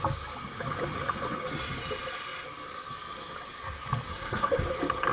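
Underwater recording through a dive camera housing: a steady hum with scattered pops and crackles of a scuba diver's exhaled bubbles, growing into a denser burst of bubbling near the end.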